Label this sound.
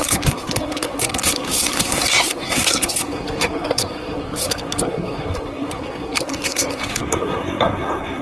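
plastic bag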